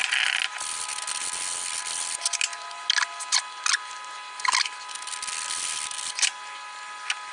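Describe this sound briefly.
Wooden pieces handled on a workbench: scattered sharp knocks and clicks of wood, with a few short stretches of rubbing.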